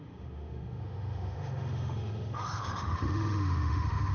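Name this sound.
vehicle engine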